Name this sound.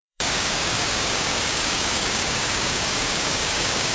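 white noise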